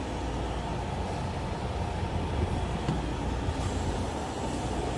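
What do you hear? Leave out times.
Steady low hum and rumble of a vacuum glass lifter's machinery running, the suction unit that holds the glass sheets.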